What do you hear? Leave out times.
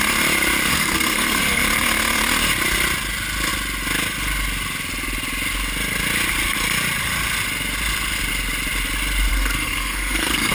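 Orange KTM dirt bike's engine running under changing throttle while riding a rough forest trail, with rattling and clatter from the bike over the bumps.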